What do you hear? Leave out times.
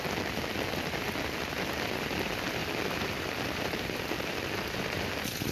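Steady rain falling on flooded, waterlogged ground and pavement.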